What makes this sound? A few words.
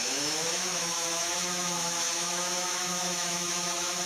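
drone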